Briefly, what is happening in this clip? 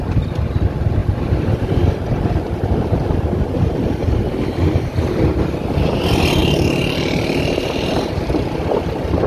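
Wind buffeting the microphone over the steady low rumble of a moving vehicle's engine and tyres on the road.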